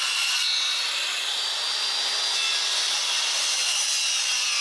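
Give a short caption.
Electric circular saw cutting into a large timber, its whine wavering in pitch under load.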